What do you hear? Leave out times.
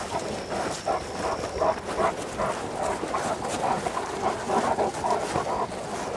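A pack of Great Danes moving about on grass close by, with panting and rustling full of small ticks.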